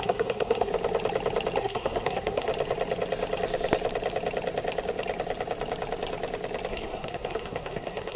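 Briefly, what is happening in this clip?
Small live-steam model engines running steadily, giving a fast, even mechanical clatter over a steady hum.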